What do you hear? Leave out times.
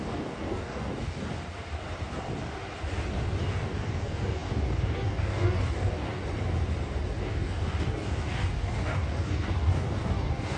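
Container wagons of an intermodal freight train rolling past, a continuous deep rumble of steel wheels on rail.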